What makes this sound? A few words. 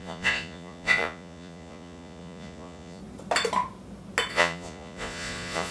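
bottles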